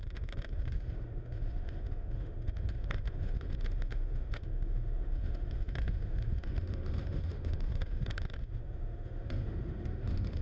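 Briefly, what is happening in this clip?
Twin outboard motors running steadily under load while towing a cabin cruiser, with wind buffeting the microphone and rushing water over the engine note.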